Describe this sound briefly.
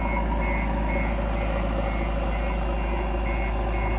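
JCB 3DX backhoe loader's diesel engine running steadily under load as the front bucket pushes soil, with a rapid repeating high beep over it.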